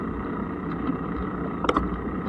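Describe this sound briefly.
Mountain bike riding along a path: a steady rumble of tyres and wind, with scattered sharp clicks and knocks from bumps.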